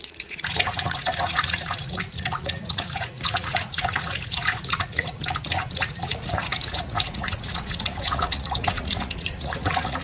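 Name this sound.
water tap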